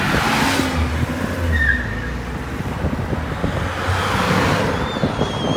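Road traffic on a busy multi-lane road: cars and vans passing close by. Two louder pass-bys swell about a second in and again about four seconds in.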